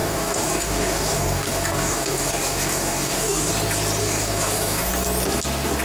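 Light clicks and rustling of wires and a small plastic module being pushed up into a vehicle's headliner trim, over a steady low hum.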